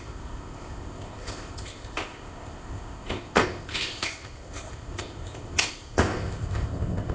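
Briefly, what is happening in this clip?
Irregular metal clinks and clicks of steel clutch plates and a snap ring being handled and lifted out of an automatic transmission clutch drum, over a steady low hum.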